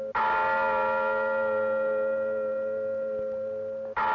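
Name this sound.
bell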